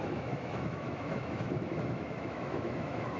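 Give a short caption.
Meitetsu 100 series commuter train running at speed, heard from inside the driver's cab: a steady rumble of wheels on the rails with a few clacks over rail joints.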